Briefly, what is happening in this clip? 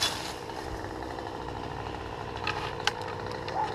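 Quick, even back-and-forth strokes of a handsaw cutting oak wood.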